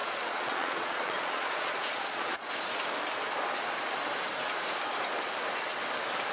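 Automated ball-bearing drawer-slide assembly machinery running: a loud, steady, dense metallic clatter, with a brief dip about two and a half seconds in.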